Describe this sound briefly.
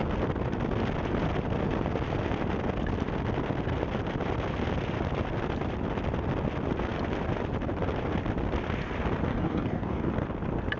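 Wind buffeting a GoPro microphone side-mounted on a Kaabo Wolf King GT electric scooter riding at speed: a steady, loud low rush that dips briefly a couple of times.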